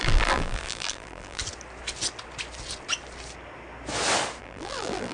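Clothes being rummaged through in a bag: soft fabric rustling and small handling clicks, with louder swishes just after the start and about four seconds in.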